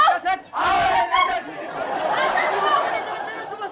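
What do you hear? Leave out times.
A crowd of protesters shouting and chanting slogans together, many voices overlapping.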